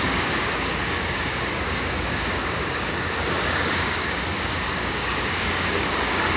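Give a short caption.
Small sea waves washing onto the shore: a steady hiss of surf with a low rumble underneath.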